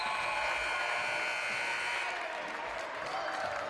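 Crowd in a gymnasium applauding and cheering, with a steady high-pitched tone over the noise that cuts off abruptly about halfway through.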